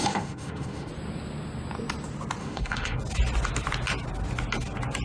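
Buttons on a cordless phone handset's keypad being pressed to dial a number: a series of faint clicks at an uneven pace.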